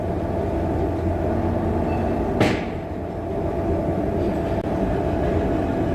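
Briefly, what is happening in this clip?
Steady drone of heavy machinery in a steel-pipe lathe shop.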